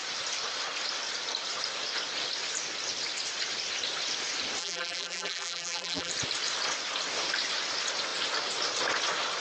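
Heavy rain from a hurricane rain band falling steadily, with many small drops ticking sharply close to the doorbell camera's microphone.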